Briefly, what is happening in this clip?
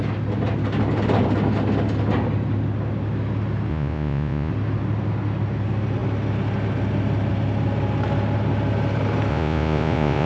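Bobcat tracked skid steer's diesel engine running steadily as the machine drives down off a wooden-deck flatbed trailer.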